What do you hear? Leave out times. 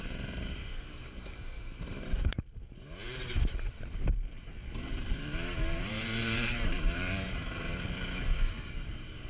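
Off-road motorcycle engine revving up and down again and again as the bike is ridden.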